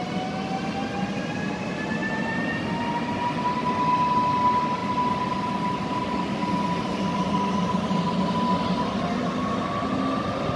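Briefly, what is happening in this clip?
Electric multiple unit accelerating away.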